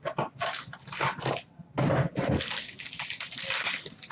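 Clear plastic wrapper on a sealed pack of hockey cards crinkling and tearing as it is pulled off by hand, in a run of irregular rustles and crackles.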